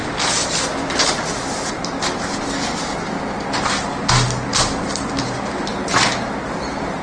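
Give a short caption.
Brown pattern paper rustling and crinkling as large sheets are handled and laid over cut pattern pieces.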